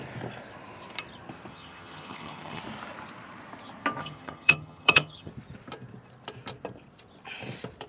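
Steel tools and parts clinking and tapping as they are worked by hand on a tow truck's boom cylinder mount: a few sharp metal clinks about halfway through, then lighter scattered clicks, over a steady background hiss.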